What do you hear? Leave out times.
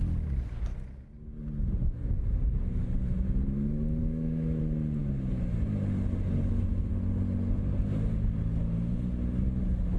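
Off-road SUV engine revving up and dropping back again and again while driving through slushy meltwater.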